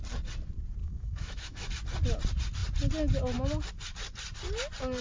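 Hand saw cutting through wood in quick, even back-and-forth strokes, with a brief pause about a second in before the sawing resumes.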